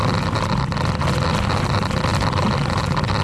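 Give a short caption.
Steady, loud rumble and rattle of a mountain bike rolling over a gravel forest road, picked up by a camera mounted on the bike.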